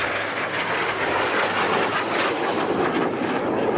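An aircraft flying overhead, its engine noise loud and steady.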